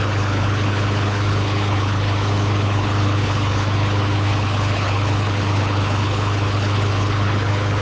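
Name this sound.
lawn mower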